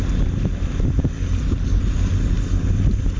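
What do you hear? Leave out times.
Wind buffeting the microphone outdoors by the sea, a loud, steady low rumble, with a few faint knocks scattered through it.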